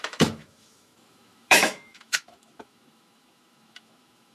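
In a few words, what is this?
clinks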